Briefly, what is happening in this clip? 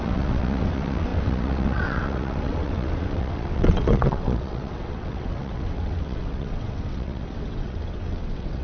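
Busy city street ambience: a steady low rumble of traffic.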